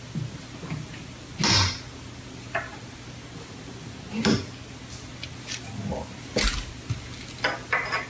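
Gas cooktop control knobs being pulled off their shafts and set down on a granite countertop: a scattering of light clicks and knocks, the sharpest about one and a half seconds in.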